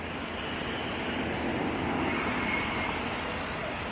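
Steady low engine rumble, swelling louder for a moment about two seconds in.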